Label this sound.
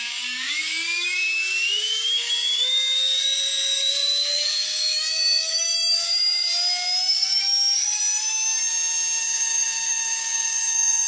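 ducted fan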